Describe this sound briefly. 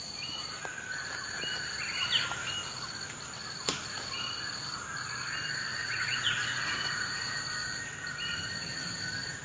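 Forest ambience.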